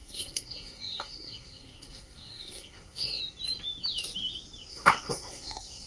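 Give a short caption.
Small birds chirping in quick, repeated short calls, faint throughout, with a few sharp clicks from a knife cutting cucumber.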